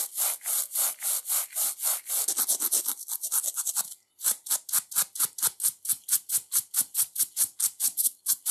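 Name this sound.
brush scrubbing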